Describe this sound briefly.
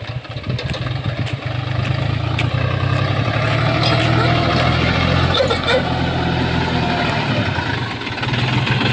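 New Holland Excel 4710 tractor's diesel engine running steadily under load, driving a Shaktimaan rotavator through the soil.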